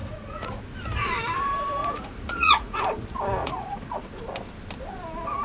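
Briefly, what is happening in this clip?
Mame shiba puppy whimpering and whining in a series of short, wavering high whines.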